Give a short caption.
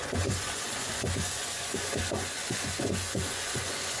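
Masala sizzling in oil in a nonstick frying pan, with fresh yogurt just added.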